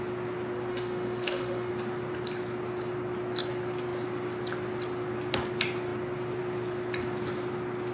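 Mouth sounds of a person eating, with chewing and wet lip smacks, and a few sharp clicks of a metal fork against a plate, the loudest about five and a half seconds in. A steady low hum runs underneath.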